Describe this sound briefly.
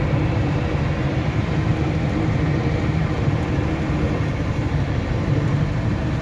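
Mercedes-Benz Unimog truck driving steadily along a sandy track, heard from inside the cab: a constant engine and drivetrain drone with several steady low tones.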